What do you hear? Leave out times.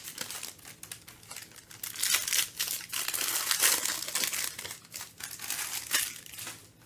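Foil trading-card pack wrappers crinkling and tearing as packs are ripped open by hand, in repeated bursts with short pauses between them.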